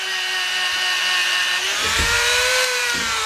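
Rotary tool with a buffing bit polishing aluminum, its motor giving a steady high whine. About two seconds in, the pitch rises and then eases back down, with some rubbing at the same time.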